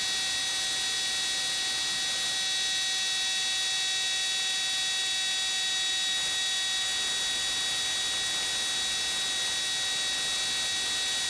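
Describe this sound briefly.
Compressed-air paint spray gun and its air compressor running: a steady loud hiss with a high, unchanging whine.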